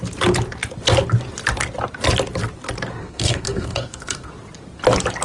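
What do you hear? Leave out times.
Hands pressing and kneading a large bowl of clear, watery slime, making a run of wet squelches, pops and crackles.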